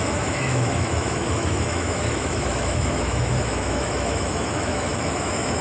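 LG Direct Drive front-load washing machine running mid-cycle, its drum turning with a low, uneven rumble. A steady high-pitched hiss sits over it.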